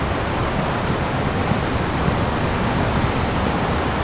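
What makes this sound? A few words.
water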